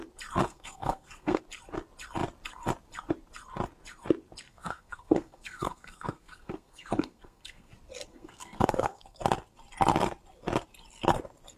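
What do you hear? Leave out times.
Small clear ice cubes being bitten and crunched close to a clip-on microphone.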